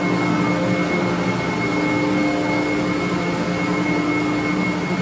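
Industrial air compressors running: a steady machine drone with a constant high whine over it.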